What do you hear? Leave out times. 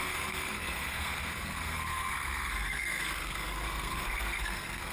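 Go-kart engine running hard on a lap, its pitch rising and falling through the corners, under heavy rumble of wind and vibration on the kart-mounted microphone.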